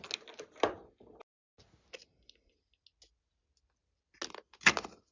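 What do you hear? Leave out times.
Hands handling a plastic makeup palette case and a small clay container.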